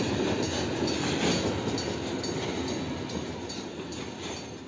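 Container freight train wagons passing at speed: wheels rumbling with repeated sharp clacks over the rail joints. The sound grows gradually quieter toward the end.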